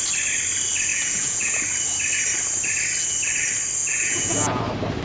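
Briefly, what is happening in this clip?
Tropical insect chorus.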